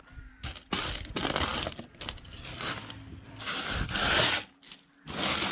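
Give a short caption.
Washed sapphire gravel being pushed and spread by hand across a metal sorting table, the stones scraping and rattling on the metal in repeated sweeps.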